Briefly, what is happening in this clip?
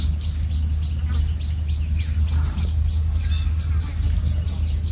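Insects calling.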